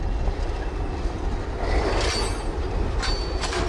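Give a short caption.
A freight train hauled by ALCO diesel locomotives rolls past with a steady, loud low rumble and clattering wheels.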